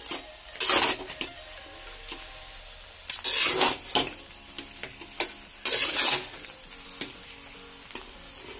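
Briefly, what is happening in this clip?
Metal ladle scraping and stirring cooked coconut rice in a metal kadai.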